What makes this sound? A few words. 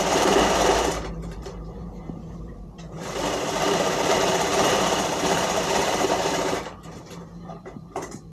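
sewing machine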